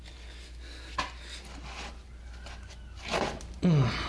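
Low steady hum with a small click about a second in, then a short grunt near the end.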